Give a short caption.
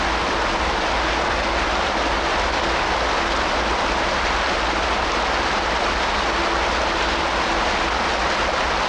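Steady hiss of recording noise with a faint low hum and no other sound.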